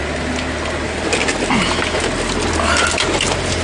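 Jeep Wrangler engine running with a steady low hum as it crawls along the trail, with scattered light clicks and rattles from the vehicle.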